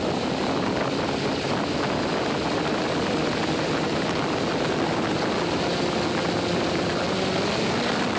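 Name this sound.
quadcopter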